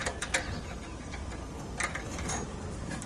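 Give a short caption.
Irregular small metallic clicks and ticks of fingers working a steel throttle cable into the engine's throttle lever and clamp bracket.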